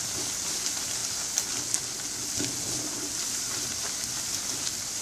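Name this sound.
sizzling food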